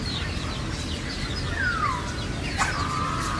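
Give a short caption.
Animal calls.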